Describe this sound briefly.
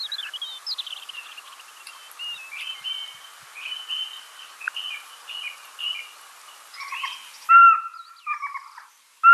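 Pygmy owl singing.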